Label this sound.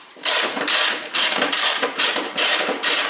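ratchet wrench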